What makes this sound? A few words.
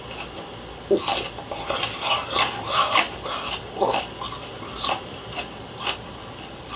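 chewing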